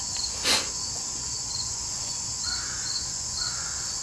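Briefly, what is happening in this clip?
A steady, high-pitched chorus of insects chirping with a pulsing rhythm. Under it, a knife blade cuts into the bark of a dead tulip poplar log.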